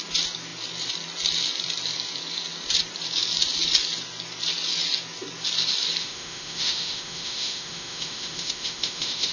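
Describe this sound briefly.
Dry crackling and rustling in quick, irregular bursts as hands crumble and handle dry herb and paper for rolling a joint.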